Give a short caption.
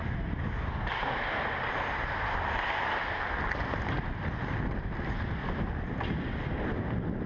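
Loud, continuous rushing noise from ice hockey skating, picked up by a GoPro Hero 3 Black worn by the player, muffled by its housing.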